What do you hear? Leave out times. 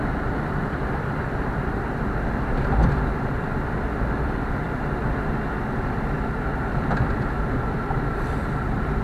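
A car driving at steady speed, heard from a camera in the car: a constant low rumble of tyres and engine with a faint steady whine, and a few short thumps.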